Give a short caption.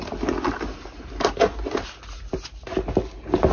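Handling noise: rustling with scattered small clicks and knocks.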